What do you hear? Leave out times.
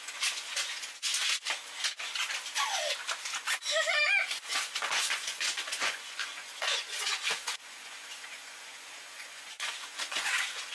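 Heavy books and papers being handled in a hurry: a rapid string of knocks and thuds as books are shoved and stacked, with pages rustling and flipping.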